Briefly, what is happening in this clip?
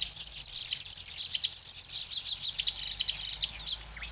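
Black-browed reed warbler singing.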